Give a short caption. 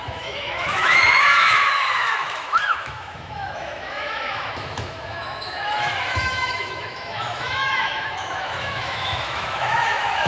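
Volleyball rally in a gymnasium: sharp thuds of the ball being hit and landing, with girls' voices calling and shouting across the echoing hall.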